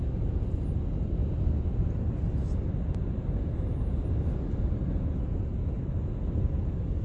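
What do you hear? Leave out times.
Steady low road and engine rumble heard inside the cabin of a moving car.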